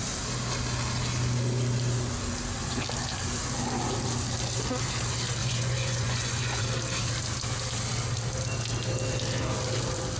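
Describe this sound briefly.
Water running from a hose and splashing steadily, as an animal is being washed, with a low steady hum underneath and a few faint clicks.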